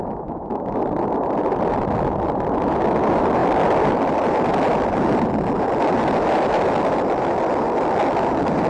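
Strong wind buffeting the nest camera's microphone: a loud, steady rushing rumble that builds about a second in.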